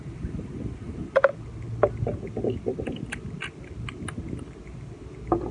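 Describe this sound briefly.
Small glass essential-oil bottles and their dropper caps being handled and set down on a wooden deck: scattered light clicks and knocks, in two clusters, over a steady low rumble.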